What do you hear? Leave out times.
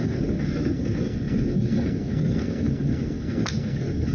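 Muffled stadium crowd noise carrying down the players' tunnel as a steady low rumble.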